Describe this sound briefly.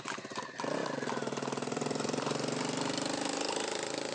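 Marchador horses' hooves striking asphalt in a rapid, even run of clip-clops as riders pass at a brisk gait.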